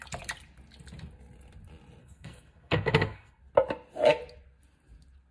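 Canned diced tomatoes splashing and plopping as they are tipped from the can into a pot of broth. Three louder bursts of knocks and scrapes come in the second half as the tomatoes are worked out of the can with a wooden spoon.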